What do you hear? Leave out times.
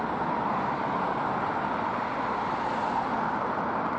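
Jet airliner engines of a landing Boeing 747-436 heard close by: a loud, steady rush.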